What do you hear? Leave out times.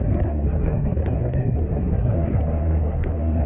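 Steady wind noise and low road rumble from a vehicle driving on a wet highway in heavy rain, with scattered sharp ticks of raindrops striking.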